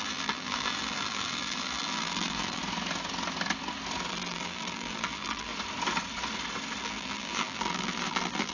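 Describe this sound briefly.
Electric food processor's motor running steadily as lemongrass stalks are pushed down its feed tube and sliced, with scattered sharp ticks as the blade cuts the stalks.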